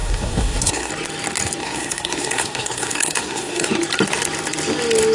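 Small plastic and metal clicks and taps as 30-pin SIMM RAM modules are unclipped and pulled out of the sockets on a Macintosh SE/30 logic board, many quick clicks spread through. A faint steady tone comes in near the end.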